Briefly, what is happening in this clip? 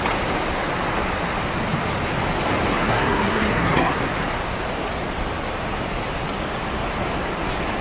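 Ocean surf washing steadily onto a sandy beach, swelling and easing slowly.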